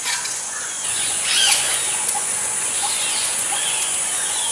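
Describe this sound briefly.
Outdoor rural ambience: a steady, high-pitched insect drone with many birds chirping and calling throughout. A few sharp clicks stand out.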